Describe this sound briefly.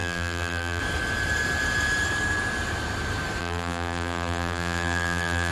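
Grain conveyor belt running and carrying paddy rice: a steady high-pitched squeal over an even rushing noise.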